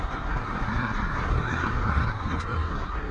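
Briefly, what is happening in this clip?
Go-kart engine running at racing speed, its pitch gently rising and falling with the throttle through the corners, under heavy wind buffeting on the onboard microphone.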